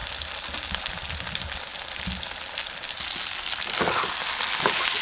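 Pigeon meat and potato pieces sizzling steadily in oil in a kadai, the meat fried until its oil has separated from the masala. About three and a half seconds in the sizzle grows louder as a slotted spatula stirs the pan, with a couple of scraping strokes near the end.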